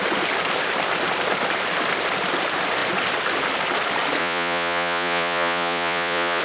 Soundscapes > Nature
Small waterfall in Therma, Ikaria, Greece.